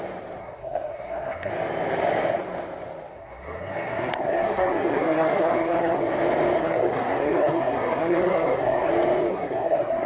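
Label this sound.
SUV engine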